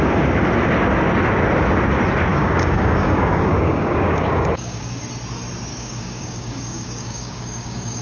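Airplane passing low overhead: a loud, steady rush of engine noise. It cuts off abruptly about four seconds in, giving way to a much quieter steady machine hum.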